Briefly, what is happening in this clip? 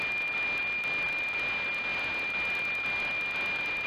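NOAA-19 weather satellite's APT signal at 137.1 MHz, demodulated by a software-defined radio: a steady high tone at the 2400 Hz subcarrier over loud, even hiss.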